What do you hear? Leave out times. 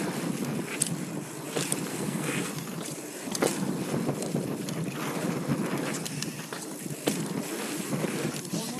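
Wind buffeting a helmet or handlebar camera's microphone as a Yeti SB4.5 mountain bike rides fast through dirt jumps, over the rumble of its knobby tyres on packed dirt. Short sharp clicks and rattles from the bike are scattered throughout.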